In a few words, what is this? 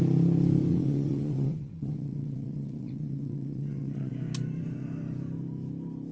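engine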